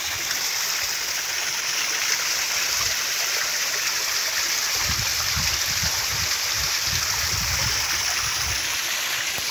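Shallow stream running over a rock slab, fed by a small cascade spilling between boulders: a steady rush of water.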